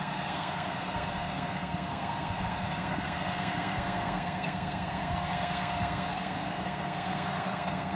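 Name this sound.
tractor engine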